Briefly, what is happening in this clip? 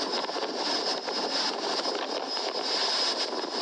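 Storm wind and rough, churning sea rushing past a ferry's side in a gale, a loud steady roar with a thin high whine over it.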